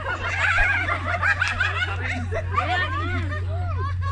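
A group of people laughing together, many voices overlapping in bursts of giggles and shrieks.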